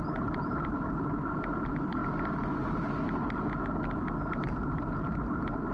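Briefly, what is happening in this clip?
Wind and road noise picked up by a camera on a moving bicycle, with a steady hum underneath in the first part.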